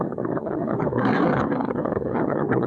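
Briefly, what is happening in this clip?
Wind buffeting the microphone outdoors.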